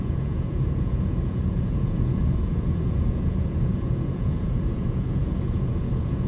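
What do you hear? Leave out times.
A car driving along a sealed road: a steady low rumble of engine and tyre noise.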